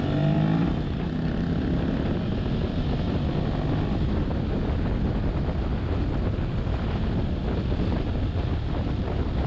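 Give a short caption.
A vehicle's engine running steadily while under way, mostly buried in a loud rumble of wind on the microphone. Its pitch rises and falls faintly now and then.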